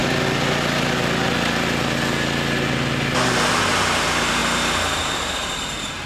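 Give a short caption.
Zero-turn riding mower engine running steadily while the mower cuts grass.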